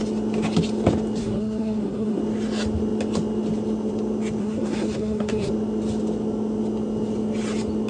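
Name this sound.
trading cards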